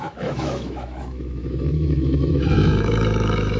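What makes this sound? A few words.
roar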